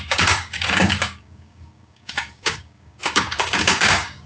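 Computer keyboard typing: quick runs of keystrokes, broken by a pause of about a second partway through, then a few single key presses and another run.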